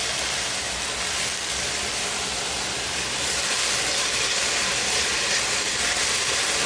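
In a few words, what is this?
vegetables cooking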